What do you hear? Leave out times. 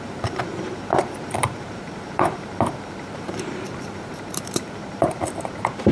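Metal tweezers clicking and small lock springs tapping against a pin tray as they are picked up and set into its slots: a dozen or so light, sharp clicks at irregular intervals.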